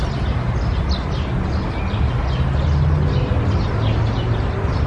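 Small birds chirping in the background: many short, high chirps over a steady low rumble.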